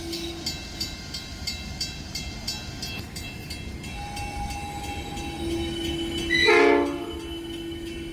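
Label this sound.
diesel locomotive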